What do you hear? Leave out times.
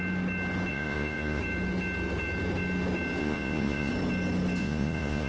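A train rumbling through.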